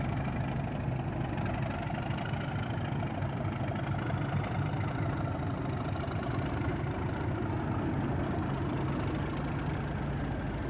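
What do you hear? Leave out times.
Train rolling past slowly, wheels clattering over the rail joints.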